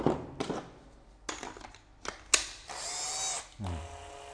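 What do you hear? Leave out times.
Sharp plastic clicks and knocks as the 12 V battery pack of a Makita cordless oil-pulse (hydraulic) impact driver is pulled and handled against the tool and its case.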